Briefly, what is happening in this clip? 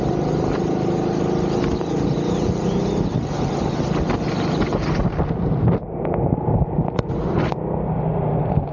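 Go-kart engine running at speed, heard from on board, its pitch rising and falling as it revs up and eases off.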